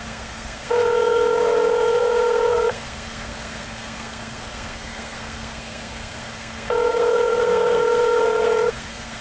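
Telephone ringback tone heard by the caller, ringing twice: two steady tones about two seconds long, four seconds apart, over a faint steady hum. The call rings unanswered.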